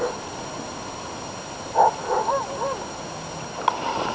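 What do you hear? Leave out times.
Distant animal calls over faint outdoor background.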